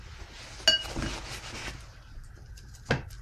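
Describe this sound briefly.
A paintbrush clinks against a metal watercolour palette.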